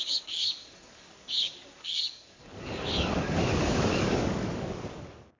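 Small birds chirping in short repeated phrases, then a broad rushing swell of noise that builds for about a second, holds and fades away. It cuts to a brief silence near the end, and then the chirping starts again.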